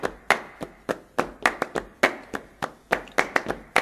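Rhythmic hand clapping in the flamenco palmas style, about four claps a second with uneven accents, opening a flamenco recording before the guitar and singing come in.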